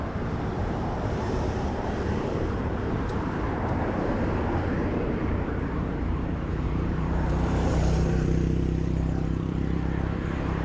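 Road noise and low wind rumble from a bicycle riding in city traffic, with the engines of passing cars underneath. A motor vehicle's engine hum grows louder around seven and a half seconds in, then the sound cuts off suddenly near the end.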